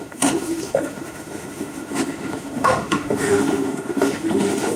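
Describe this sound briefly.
Steel spoon stirring thick, wet potato curry in an aluminium kadai, with a few sharp clinks of the spoon against the pan.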